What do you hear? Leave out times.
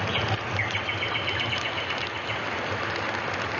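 A steady rushing noise.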